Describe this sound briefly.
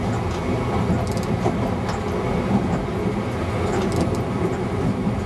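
ČD class 854 diesel railcar running at speed, heard from the driver's cab: a steady diesel drone with the wheels clicking over rail joints.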